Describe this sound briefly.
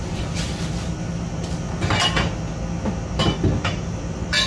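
Metal and plastic parts of a table knocking and clinking as it is assembled by hand, with a few short clatters.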